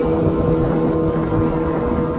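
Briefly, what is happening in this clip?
Boat outboard motor running at a steady cruising speed, pushing an aluminium jon boat along, with wind and water noise.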